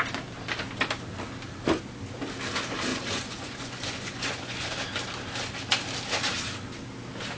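Paper rustling and crackling as a large folded paper poster and printed documents are folded and handled, in irregular sharp crinkles over a faint steady low hum.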